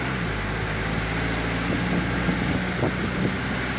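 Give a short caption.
The engine of a vehicle running as it drives along, heard on board over road and wind noise.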